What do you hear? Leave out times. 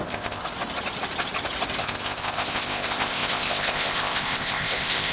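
A large old car's engine running with a rough, rapid pulse as the car drives up and pulls in, growing gradually louder as it nears.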